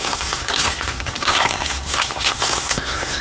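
Pages of a handmade journal of coffee-dyed paper and cardstock being turned and handled: soft paper rustling with scattered light crinkles and taps throughout.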